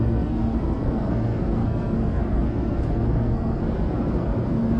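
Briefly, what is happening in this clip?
Steady low hum from a Hankyu electric train standing still, its onboard equipment running, with a deeper rumble underneath. The hum tones fade and return slightly, with no sign of the train pulling away or braking.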